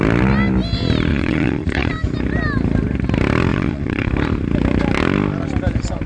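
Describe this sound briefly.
Motorcycle engine revving up and down in quick throttle swings as the bike is held in a wheelie, with people talking in the background.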